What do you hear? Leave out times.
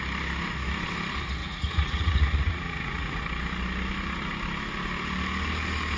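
Go-kart engine running as the kart laps the track, heard from on board the kart.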